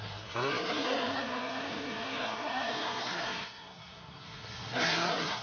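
Rally car engine revving hard under acceleration. The pitch climbs steeply about half a second in and holds high, falls away just past the middle, then climbs again near the end.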